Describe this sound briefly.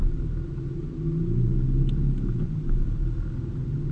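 Turbodiesel (TDI) car engine heard from inside the cabin under hard acceleration at high speed.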